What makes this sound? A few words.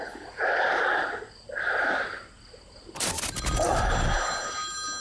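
telephone bell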